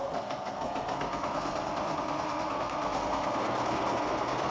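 Domestic sewing machine running steadily, straight-stitching a line of machine quilting through the quilt layers, with a rapid, even needle rhythm.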